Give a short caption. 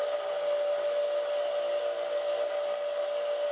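Small benchtop power saw running with a steady motor whine while cutting the cast black resin knob.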